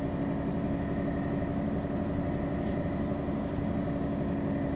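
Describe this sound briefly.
Diesel engine of a Mercedes-Benz Citaro G articulated bus, a Daimler OM 457 hLA, running steadily under way.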